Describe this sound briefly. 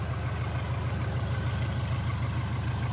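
Yanmar 4CHK four-cylinder marine diesel engine running steadily at an even speed during a test run, with no revving.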